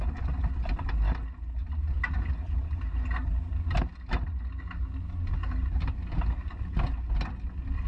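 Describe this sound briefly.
Wind buffeting the microphone of a GoPro on a moving bicycle: a steady low rumble. Many short clicks and rattles from the bicycle's metal basket as the bike rolls.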